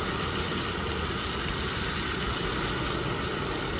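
Steady sizzling and simmering of zucchini and tomato sauce cooking in pans on a gas stove: an even hiss with no breaks.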